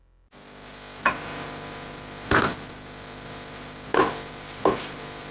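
Several sharp clicks and knocks from kitchenware being handled: chopsticks and porcelain bowls on a metal counter. The knocks come singly and in a quick pair, the loudest a little after four seconds in, over a faint steady hum.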